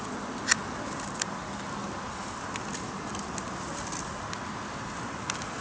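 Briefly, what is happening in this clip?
Steady road traffic noise from a busy road, with a few short sharp clicks.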